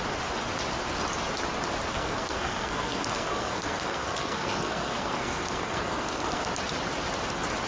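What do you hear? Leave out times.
A steady hiss like light rain, with many small scattered crackles and clicks.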